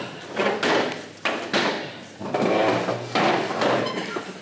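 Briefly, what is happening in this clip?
Indistinct voices mixed with repeated knocks and rustling handling noise.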